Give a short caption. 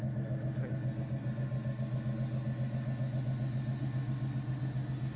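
Chevrolet K5 Blazer's V8 engine idling steadily, its exhaust note pulsing evenly.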